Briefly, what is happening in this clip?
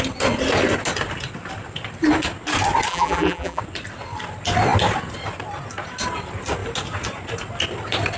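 Eating sounds: chewing with irregular crisp crunches and clicks as papad (thin fried lentil wafers) is broken and bitten.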